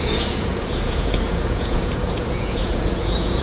Neeravert, Londerzeel, België - Birds Bees Planes
ZOOM H6 XY 120°
Røde NTG 2 with blimp
Recorded near a roadside full of dead nettle at Boske van Neeravert